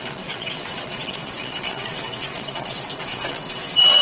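Perfect Fry automatic ventless fryer running with a steady hiss while its basket of fried chicken fingers drains. About four seconds in it gets suddenly louder: a high beep lasting about a second and a steady hum start as the fryer begins to dispense the product.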